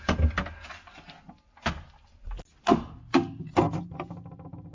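Plastic interior parts of a GE French door refrigerator knocking and clacking as they are handled and pulled out, several sharp knocks over a few seconds.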